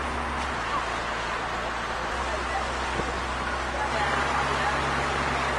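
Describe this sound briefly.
Passenger boat's engine running with a steady low hum under wind and water noise, with passengers talking in the background. The sound changes abruptly a few times where the recording is cut.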